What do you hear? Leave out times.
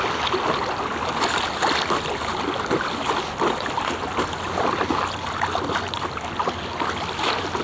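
Choppy river water lapping and slapping against the nose of an inflatable stand-up paddleboard as it drifts with the current, in a steady run of irregular small splashes.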